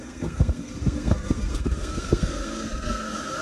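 Large radio-controlled model Tiger I tank driving, with a steady motor whine over a low rumble and many short, irregular knocks and clatters from the running gear.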